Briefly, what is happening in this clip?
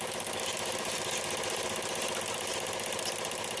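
Film projector running: a steady, fast mechanical chatter with a constant hum.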